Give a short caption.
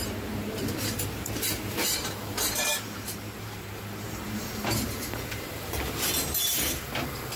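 Metal parts clinking and clanking, a dozen or so irregular clinks.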